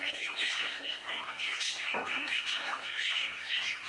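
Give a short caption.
A flock of budgerigars chattering and squawking together: a dense, unbroken mix of warbles, chirps and sharp calls.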